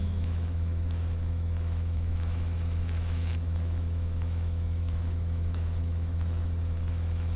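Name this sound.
electrical hum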